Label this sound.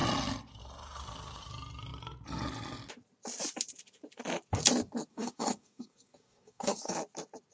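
big cat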